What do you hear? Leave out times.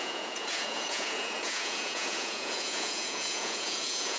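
Q train of R160 subway cars running by on an elevated steel structure, its wheels clicking in a steady rhythm over the rail joints.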